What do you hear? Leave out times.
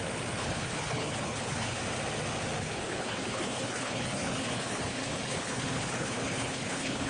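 Perkins 1004-4TG four-cylinder turbocharged diesel engine of a 75 kW generator set, running steadily at governed speed with its cooling fan.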